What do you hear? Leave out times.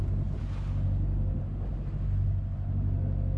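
Fishing boat's engine running steadily with a low, even hum, with wind and water noise over it.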